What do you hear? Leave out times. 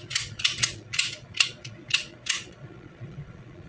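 Small metal tools and parts clinking and tapping on a workbench, in quick runs of sharp clicks.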